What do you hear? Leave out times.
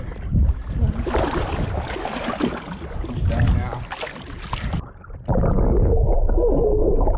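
Water splashing and sloshing as a hooked bull shark thrashes at the surface against the boat's side.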